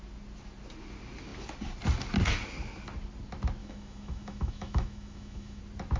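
Keystrokes on a laptop keyboard, a few scattered clicks at a time, after a single louder knock about two seconds in. A faint steady low hum runs underneath.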